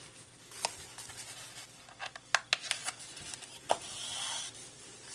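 Hand stitching through scrapbook cardstock: thread drawn through the pierced paper in two soft rasping pulls, one at the start and one about four seconds in, with a few light clicks and taps of the needle and paper between them.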